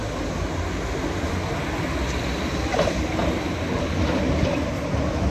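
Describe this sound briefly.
Articulated city trams running along street rails, with a steady rumble and clattering clicks from the wheels on the track, mixed with road traffic.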